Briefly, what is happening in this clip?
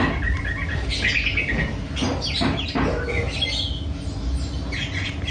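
Small birds chirping on and off, among frequent small clicks and rattles from a plastic emergency-lamp casing being handled and its battery cover worked, over a steady low hum.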